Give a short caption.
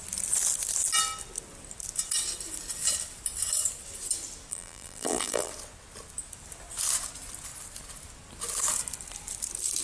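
Onions knocking and clinking against a small steel bowl and a cardboard box as they are handled, in scattered, irregular taps.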